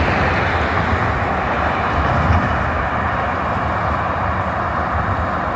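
Road traffic passing over the crossing: car tyre and engine noise on asphalt, slowly fading as the vehicles move off, over an uneven low rumble.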